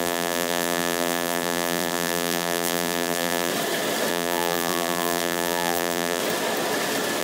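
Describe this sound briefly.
Heavy rain pouring down in a steady hiss, thick raindrops drumming on pavement and cars.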